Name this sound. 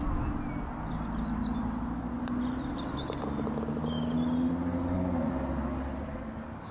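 golf putt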